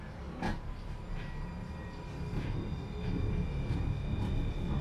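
Alstom RegioCitadis tram heard from inside the car while running along the track: a steady low rumble with a faint high whine, and one sharp knock about a second in. The running noise grows louder after about three seconds.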